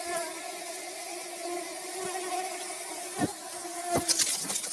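Honeybee colony buzzing in its nest cavity: a steady, even hum. A few short knocks and rustles of handling come in the second half.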